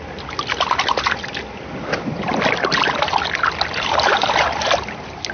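Shallow creek water splashing and trickling in short bursts: a run of small splashes about half a second in, then a longer stretch of sloshing and dripping from about one and a half to four and a half seconds in.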